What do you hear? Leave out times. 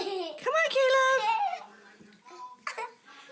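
A young child's high-pitched giggling and squealing without words.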